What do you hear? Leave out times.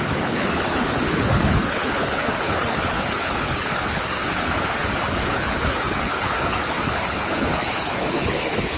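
Loud, steady rush of a waterfall in high flow, heard close over the falls from a footbridge.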